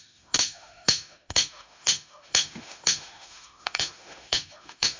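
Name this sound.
hammer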